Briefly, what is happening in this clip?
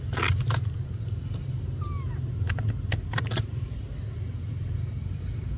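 A steady low rumble.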